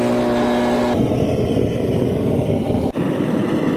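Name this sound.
propane torch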